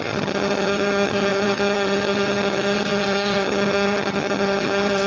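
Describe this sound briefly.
Steady low electrical hum with a faint overtone above it, unchanging throughout.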